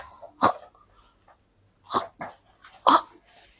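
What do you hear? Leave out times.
Snoring, slow and regular.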